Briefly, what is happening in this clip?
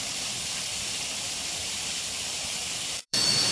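Waterfall pouring onto rocks: a steady rushing hiss of falling water.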